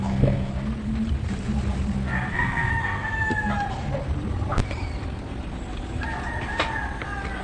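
A rooster crowing twice, each crow a long held call, about two seconds in and again near the end. A steady low hum runs underneath, with a couple of faint clicks.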